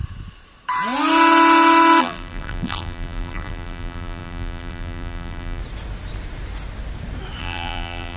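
Small DC motors turning the plastic airplane propellers of a foam RC air boat, switched on from a phone over WiFi. About half a second in they spin up to a steady high whine for about a second and a half, then wind down with the pitch falling. After that comes a steady low rumble of wind on the microphone.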